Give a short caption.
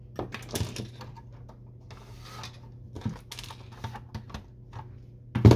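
Irregular small clicks and rattles of hands working plastic parts and ribbon cables on a disassembled inkjet printer's logic board, with small metal tools tapping the table, over a steady low hum.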